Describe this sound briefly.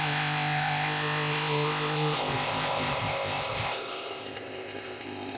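Chainsaw bucking a felled tree trunk.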